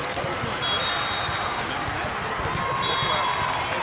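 Echoing din of a large multi-court volleyball hall: volleyballs thumping on the floor, voices of players and spectators, and scattered short knocks and high squeaks.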